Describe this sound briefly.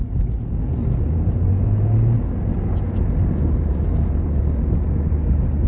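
Steady low rumble of road and engine noise inside a car's cabin while it cruises along an expressway.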